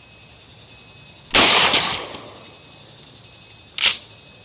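A Mossberg 500 12-gauge pump shotgun fires a single shot about a second in, and the blast dies away over roughly a second. Near the end comes a short, sharp clack as the pump action is cycled.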